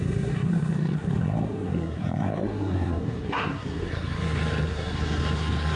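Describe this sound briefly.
Ford Fiesta ST's turbocharged four-cylinder running through a loud Cobra Venom aftermarket exhaust: a steady idle.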